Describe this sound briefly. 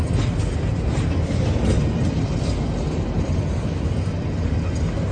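Double-stack intermodal well cars of a freight train rolling past: a steady low rumble of steel wheels on rail, with scattered clicks from the wheels over the rail joints.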